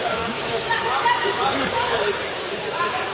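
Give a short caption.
Voices calling out and chatting over the splashing of water polo players swimming and contesting the ball in an indoor pool.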